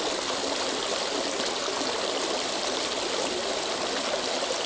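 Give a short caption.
Small woodland creek flowing and trickling over stones, a steady rush of water.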